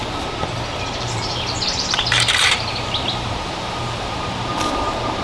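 Outdoor ambience on a grassy lawn: faint bird chirps over a steady background hiss and a thin steady high tone, with a brief light clatter about two seconds in.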